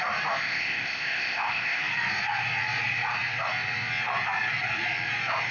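Electric pet clippers buzzing steadily as they are run over a Yorkshire terrier's coat, with a dozen or so short chirp-like blips at uneven intervals over the hum.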